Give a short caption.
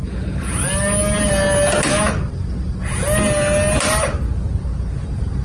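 Motorized deadbolt of a Lockly Vision smart lock whirring in three short runs, each run ending in a sharp click as the bolt stops. The lock is cycling its bolt on power-up, after the last battery went in with the button held down.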